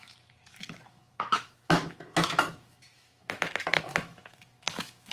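Water poured into a bowl of flour and shredded cheese, then a metal spoon scraping and clinking against the bowl as the batter is stirred, in several short bouts.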